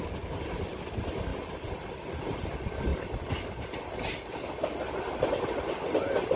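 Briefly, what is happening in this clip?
Konkan Kanya Express passenger train running on the rails, heard from on board: a steady rumble of wheels with clicking over the rail joints.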